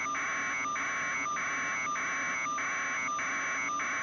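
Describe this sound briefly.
Helicopter cabin noise.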